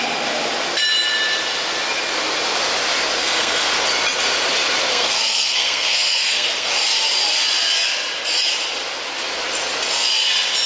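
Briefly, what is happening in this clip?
Metalworking shop noise: a hand grinder cutting steel bar, with clinks and knocks of metal.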